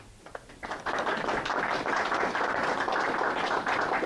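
Small audience applauding: a few scattered claps, then steady clapping from about a second in that starts to thin out near the end.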